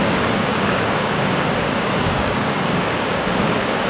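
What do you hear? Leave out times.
Tall, narrow waterfall falling down a rock face into a pool: a steady, even rush of water that does not change.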